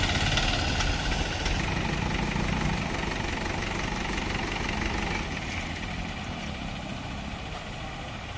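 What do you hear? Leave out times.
Auto-rickshaw engines running as the three-wheelers wade through floodwater, with water splashing at the wheels.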